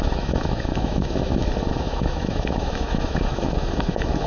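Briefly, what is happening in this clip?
Bubbling lava ambience: a steady, low, thick bubbling with frequent small pops scattered irregularly throughout.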